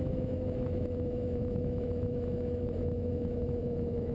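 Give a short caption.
Motorcycle engine running at a steady cruise, heard from the bike itself over heavy wind and road rumble.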